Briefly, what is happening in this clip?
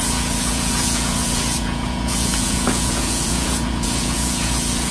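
Steady hiss of compressed air and paint spraying from a gravity-feed spray gun, over the steady hum of a running air compressor.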